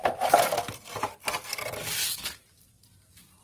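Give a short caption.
A steel screwdriver clicking and scraping against the metal fittings on a motorcycle's rear swingarm: a run of light, irregular clicks.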